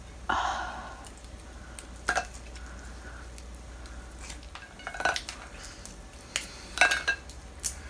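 Snow crab leg shells cracked and snapped apart by hand, with shell pieces clicking against a plate: a short rustle, then several separate sharp cracks and clicks, the loudest about two-thirds through.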